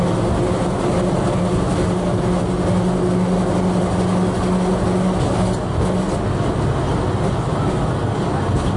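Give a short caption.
Historic electric tram running along street track, heard from aboard: a steady rumble of wheels on rail.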